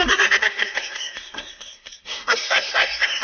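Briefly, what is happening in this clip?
Loud laughter.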